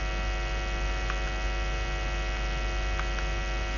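Steady electrical mains hum: a low drone with a stack of steady higher tones above it, and two faint ticks, about a second in and near the end.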